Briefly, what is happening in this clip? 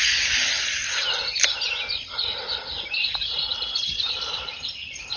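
Fishing reel casting and retrieving a spinnerbait.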